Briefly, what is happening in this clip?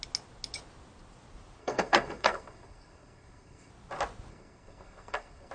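Metal mounting hardware clinking and knocking against a diamond-plate truck toolbox as an antenna mount is lined up on it.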